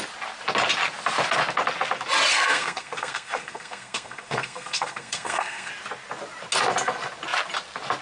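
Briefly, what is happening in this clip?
Oak door-frame rails and stiles being handled and pushed together: wood rubbing and scraping as joints slide home, with scattered wood-on-wood knocks.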